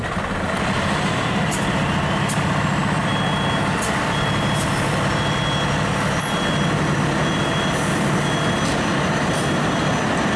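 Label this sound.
fire engine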